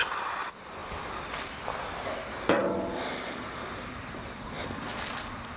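Aerosol deodorant can spraying, a brief hiss of about half a second near the start, then a short vocal sound falling in pitch about two and a half seconds in.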